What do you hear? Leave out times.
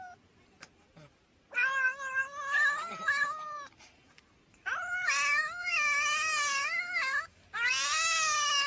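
Domestic cat meowing in long drawn-out calls, about eight of them with short pauses between, the pitch wavering up and down within each call.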